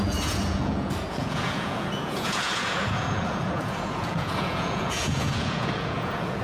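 Busy weight room: indistinct voices and a few dull thuds of weights being set down or knocked.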